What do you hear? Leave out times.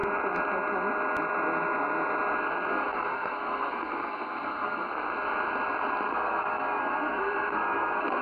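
Tecsun PL-450 portable radio tuned to about 209 kHz on longwave, playing a weak, noisy AM signal through its speaker: steady hiss with several faint steady whistle tones running through it.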